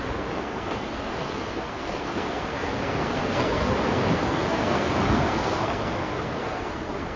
鳳坑漁港, Xinfeng Township - Seawater high tide time
Seawater high tide time, Small pier, The sea is slowly rising tide
Zoom H2n MS+XY